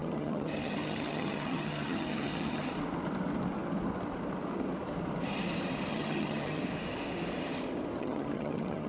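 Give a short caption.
Miniature train running steadily on 7.5-inch gauge track.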